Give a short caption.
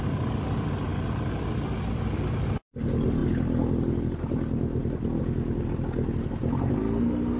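Small outboard motor running steadily as it pushes an inflatable dinghy under way.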